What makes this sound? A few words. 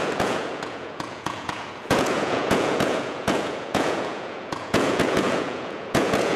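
fireworks cake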